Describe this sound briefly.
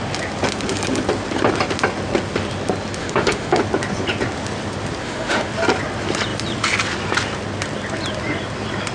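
An open fire crackling under a wire grill, with irregular sharp pops throughout. Birds chirp in the background.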